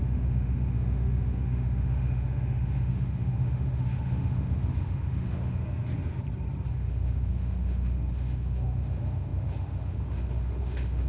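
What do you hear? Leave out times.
Steady low rumble, with faint voices behind it.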